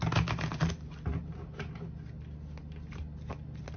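Tarot cards being shuffled: a quick, dense run of card clicks in the first second, then scattered single card snaps and flicks.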